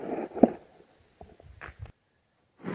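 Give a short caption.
Rocks being lifted off a trailer-load of stone, grating and clacking against one another.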